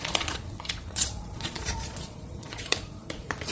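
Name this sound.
plastic packet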